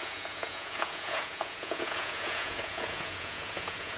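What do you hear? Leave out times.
Dry basmati rice poured from a plastic bag into a glass storage jar: a steady hiss of grains streaming in, starting just after the bag is tipped.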